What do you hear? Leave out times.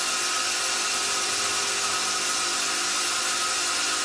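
Citizen Cincom L12 VII Swiss-type CNC lathe running while it machines a brass part: a steady hiss with several constant whining tones.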